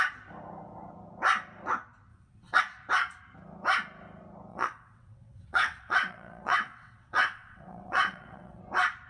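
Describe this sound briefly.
Pomeranian barking over and over.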